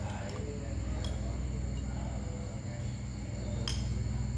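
Steady low background hum with faint voices and a few sharp clicks. The two strongest clicks come near the end.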